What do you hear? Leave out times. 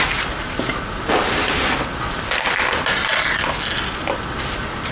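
Thick cardboard jigsaw puzzle pieces being handled and laid down on a table.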